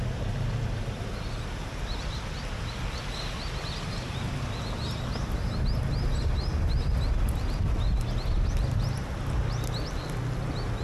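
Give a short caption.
Small birds chirping in quick runs of short high calls, over a steady low rumble.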